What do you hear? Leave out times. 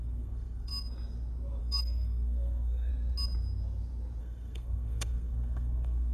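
Sharp MX-2640 copier's touch panel beeping at key presses: five short high beeps at uneven intervals.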